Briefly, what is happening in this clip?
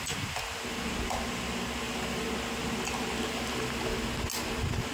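A few short soft clicks and small handling sounds from a meal eaten out of paper packaging.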